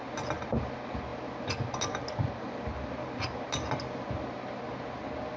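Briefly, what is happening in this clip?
Irregular clinks and clicks of metal hand tools and small carburetor parts being picked up, set down and handled on a wooden workbench during carburetor reassembly.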